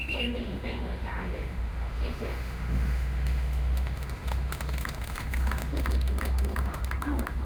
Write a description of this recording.
the event to stage 24-hour hunger strike, against nuclear power, Sony PCM D50 + Soundman OKM II